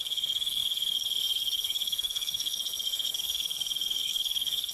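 An insect's faint, steady high-pitched trill made of very rapid pulses, with a fainter, higher note above it.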